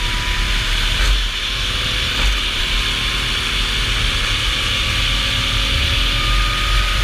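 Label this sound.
go-kart engine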